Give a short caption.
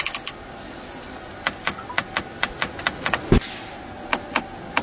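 Irregular sharp clicks of buttons and knobs being pressed on a Hongqi LS7's rear-seat climate and media control panel, over a steady background hum.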